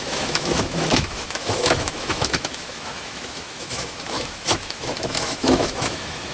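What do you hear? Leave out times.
First scattered drops of light rain tapping on a cardboard tent's roof, heard from inside: irregular single taps over a faint steady hiss.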